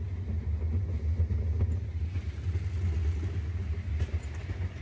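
A loud, steady low rumble while riding a fairground roller coaster.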